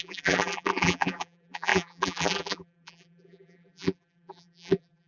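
A trading-card pack wrapper is torn open and crinkled for about three seconds. A few short soft clicks follow as the cards inside are handled.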